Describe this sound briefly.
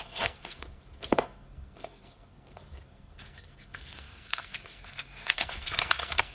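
Scattered light clicks and rustles of packaging being handled.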